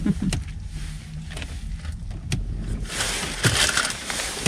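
Chewing and mouth sounds of a bite of sandwich being eaten, with scattered small clicks, then a rustling of a nylon jacket sleeve from about three seconds in, over a low steady hum.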